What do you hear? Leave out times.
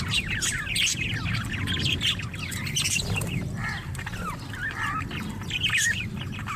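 A colony of budgerigars chattering nonstop, with many short, overlapping chirps and sharper calls.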